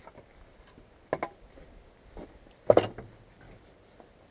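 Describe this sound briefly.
Split firewood being set down onto a wood stack.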